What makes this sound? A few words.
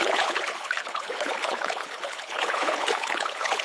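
water waves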